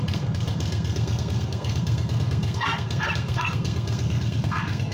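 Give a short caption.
Air-cooled motorcycle engine idling steadily. A dog barks in short bursts of two or three several times over it.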